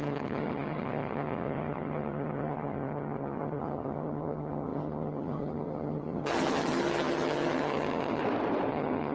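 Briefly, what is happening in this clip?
Three surface-to-air missile launches, each a sudden blast of rocket motor roar that fades slowly as the missile climbs away.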